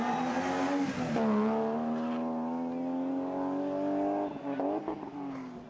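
BMW E30 rally car accelerating hard out of a hairpin. The engine revs up, drops in pitch at a gear change about one and a half seconds in, and pulls up through the next gear. About four and a half seconds in it turns quieter and uneven as the car moves off.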